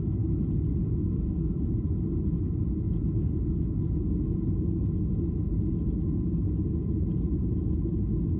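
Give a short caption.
Steady loud cabin rumble of a Boeing 737-800 rolling along the runway, its CFM56 engines running, with a faint steady whine above the rumble.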